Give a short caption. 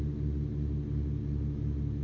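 Cabin drone of a Britten-Norman Islander's twin piston engines and propellers in flight, a steady low hum with a rhythmic beating.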